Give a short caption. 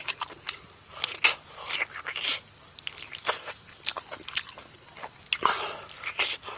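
Close-up chewing and mouth sounds of a person eating rice and bone-in pork by hand: a steady run of irregular smacks and clicks.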